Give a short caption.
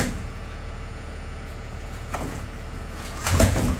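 Cardboard shipping box and panels being handled: a few knocks and thumps.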